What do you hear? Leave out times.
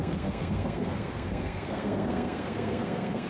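Hurricane storm.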